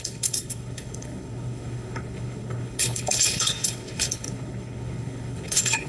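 Set of metal measuring spoons on a ring clinking and jangling against each other in several short bursts of clicks.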